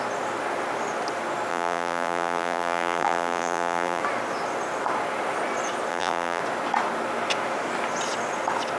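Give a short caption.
Tennis rally on a hard court.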